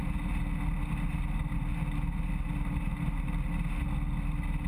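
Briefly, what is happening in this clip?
Harley-Davidson Road King motorcycle's V-twin running at a steady cruising speed, with the hum of its tyres on the bridge's open steel-grid deck. The drone is loud and even.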